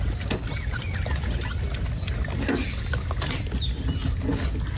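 Gray langurs picking dates out of a cardboard box, with light rustling and small clicks, a few faint bird chirps and a steady low rumble. One sharp knock about two and a half seconds in is the loudest sound.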